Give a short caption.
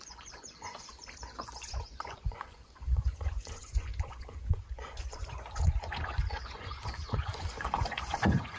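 Canoe being paddled.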